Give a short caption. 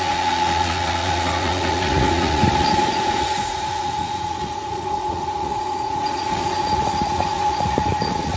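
Rebuilt Bulleid Battle of Britain class steam locomotive 34059 standing in steam.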